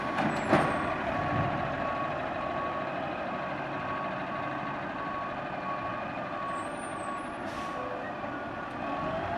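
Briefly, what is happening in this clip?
Autocar ACX garbage truck with a DaDee Scorpion side-loader running, with a string of loud bangs and knocks as carts are lifted and emptied into the hopper.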